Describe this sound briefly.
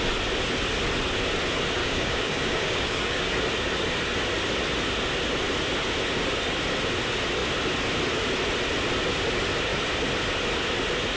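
Go-kart engine running steadily as the kart laps a dirt track, picked up by the kart's onboard camera so loud that the sound is overloaded and distorted into an even wash of noise with little change.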